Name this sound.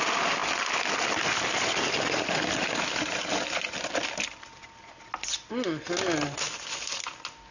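popcorn bowl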